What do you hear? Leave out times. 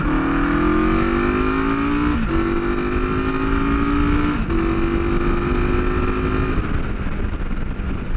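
1973 Honda CB450 parallel-twin on cheap aftermarket pipes, accelerating through the gears with three upshifts, its note climbing after each.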